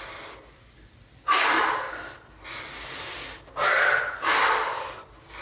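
A woman breathing hard in time with dumbbell overhead presses: forceful exhales about a second in and again about three and a half seconds in, with quieter breaths between, drawn in through the nose.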